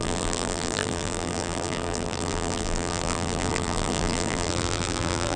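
A whole Pacific mackerel frying in olive oil in a small camp frying pan: a steady sizzle with scattered small pops and crackles.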